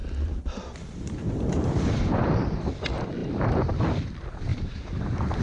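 Skis sliding and turning through snow, with wind buffeting the microphone of a helmet-mounted action camera. The rough scraping grows louder about half a second in and then swells and fades with each turn.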